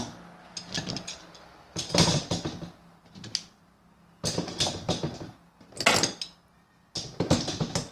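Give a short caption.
Steel F-clamps clanking and rattling as they are set one after another into the slots of a wooden rack: about a dozen separate bursts of metal clatter and knocks on wood, with short pauses between them.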